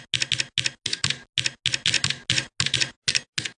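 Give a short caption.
Typing on a computer keyboard.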